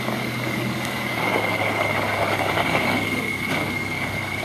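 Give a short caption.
Terex 860 backhoe loader's diesel engine running and revving as the machine drives and works its loader bucket in gravel, the engine note rising and falling with a steady high whine over it.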